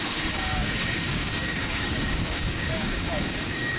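Steady aircraft engine noise with faint voices underneath.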